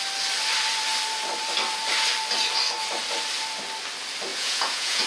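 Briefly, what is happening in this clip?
Glass noodles, cabbage and broth bubbling and sizzling in a carbon-steel wok over a high gas flame, with a steady hiss.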